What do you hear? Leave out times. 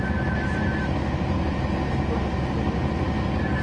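Inside a NABI 40-SFW transit bus under way.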